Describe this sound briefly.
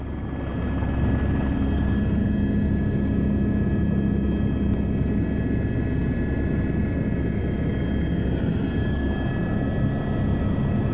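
Helicopter engine and rotor running at flight power, heard from inside the cabin.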